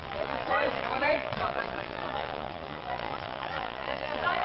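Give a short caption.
Voices shouting and calling during a volleyball game, with a few dull thuds of the ball being struck.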